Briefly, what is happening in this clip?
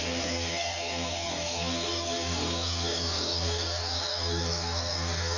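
Motorized backpack crop sprayer running with a steady hum as it pumps pesticide mix to the spray wand, slowly fading as it is carried away down the rows.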